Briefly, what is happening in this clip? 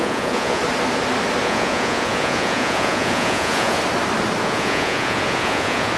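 Rubber-tired Canadian Vickers MR-63 metro train running past the platform: a steady rushing noise with a faint low hum underneath.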